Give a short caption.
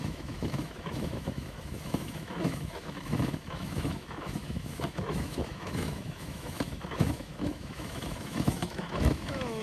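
Dog sled running along a snow trail behind its team: a steady rush of noise with frequent irregular knocks and jolts from the sled.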